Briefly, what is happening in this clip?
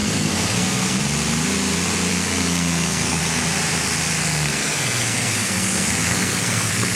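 Multi-engine modified pulling tractor at full throttle under load while dragging the weight-transfer sled.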